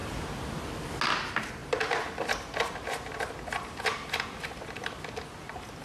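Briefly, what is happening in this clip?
Irregular metallic clicks and knocks of a socket tool and small bolts being handled while the 10 mm bolts of the engine's top cover are undone.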